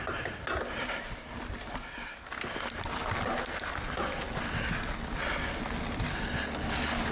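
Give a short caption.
Polygon mountain bike being ridden along a dirt singletrack trail.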